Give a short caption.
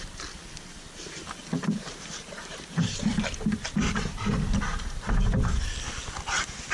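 Rottweiler panting close to the microphone, quick rapid breaths, with dull low thumps and bumps against the microphone now and then.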